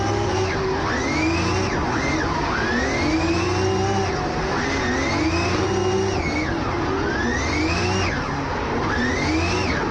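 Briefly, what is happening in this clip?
Drift car's engine heard from inside the cabin, revved hard and repeatedly.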